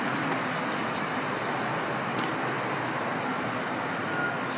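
Steady outdoor city din: a constant wash of traffic noise from the surrounding roads, with one faint sharp tick about halfway through.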